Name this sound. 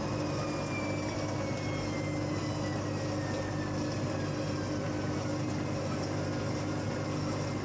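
machine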